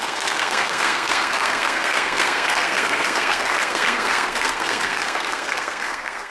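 Audience applauding, many hands clapping steadily, fading out near the end.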